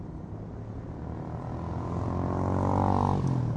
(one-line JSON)
{"title": "San Jacinto de Buena Fe, Ecuador - Buena Fe main street.", "date": "2016-03-02 16:30:00", "description": "While waiting the bus. Tascam DR100", "latitude": "-0.89", "longitude": "-79.49", "altitude": "108", "timezone": "America/Guayaquil"}